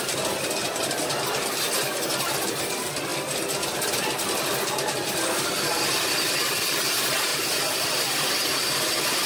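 Coin pusher arcade machine running: tokens clinking and rattling on the moving pusher tray over a steady arcade din. The sound grows brighter and hissier from about halfway through until near the end.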